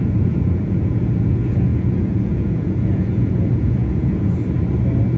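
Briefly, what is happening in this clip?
Boeing 767 jet engines at takeoff thrust, heard from inside the passenger cabin as a loud, steady low rumble with a faint high whine.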